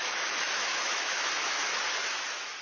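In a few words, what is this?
shower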